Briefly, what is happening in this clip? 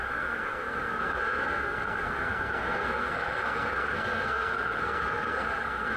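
Steady wind and road noise of a moving ride, picked up by a vehicle-mounted action camera, slowly growing louder as the ride gathers speed.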